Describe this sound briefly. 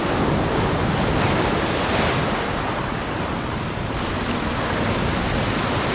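Sea surf breaking and washing over shoreline rocks, a steady rushing of water.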